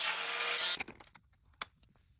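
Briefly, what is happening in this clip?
Cordless cutoff tool's spinning wheel cutting through a slotted steel bar, throwing sparks.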